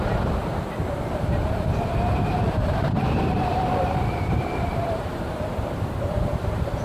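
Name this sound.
wind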